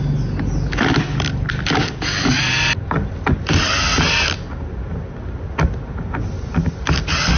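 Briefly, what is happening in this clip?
Hand tools on a rusty chainsaw engine: screws clicking, scraping and squeaking as they are worked loose with a screwdriver.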